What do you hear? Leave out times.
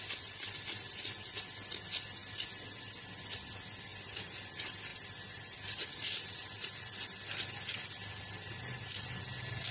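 A vegetable being peeled by hand.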